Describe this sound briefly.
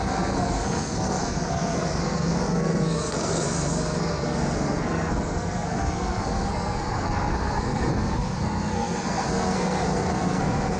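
Rental go-kart engine running at speed, heard from onboard, its pitch rising and falling with the throttle through the corners.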